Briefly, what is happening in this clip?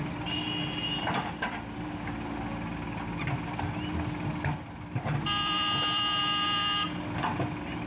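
JCB 3DX backhoe loader's diesel engine running steadily as it digs and dumps soil, with a few knocks.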